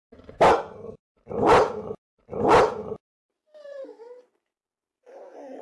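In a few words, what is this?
dog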